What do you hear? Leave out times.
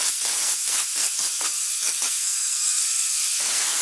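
Angle grinder with a sanding disc running at speed while a strip of bone is ground and shaped against it into a needle.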